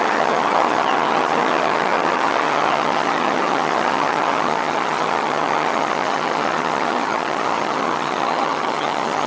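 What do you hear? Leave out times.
Steady outdoor background noise, an even rushing hiss, with a few faint, short high chirps scattered through it.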